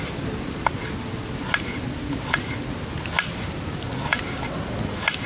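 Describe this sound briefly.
Kitchen knife chopping a shallot on a wooden cutting board.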